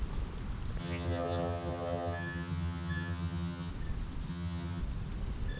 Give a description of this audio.
common frogs and common toads ... xlr sass to zoom h5 ... time edited unattended extended recording ... bird call ... distant tawny owl ...